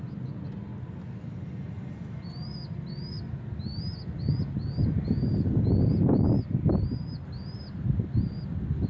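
Pigeon squab begging from its parent: a thin rising squeak repeated about twice a second, with a loud flurry of wing-flapping about six seconds in as it pushes at the parent to be fed.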